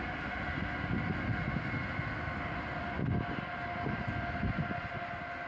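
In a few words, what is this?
freight train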